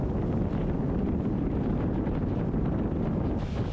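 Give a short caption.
Strong wind rushing over the microphone on the deck of a tour boat under way, over the rumble of the boat and the water.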